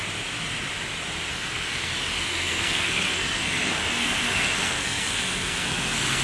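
Steady street traffic noise: a low engine rumble under a broad hiss, growing slightly louder toward the end.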